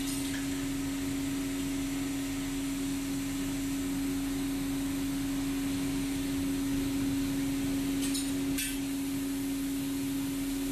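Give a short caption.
Valve groove grinding machine running with a steady motor hum, with a few light clicks scattered through.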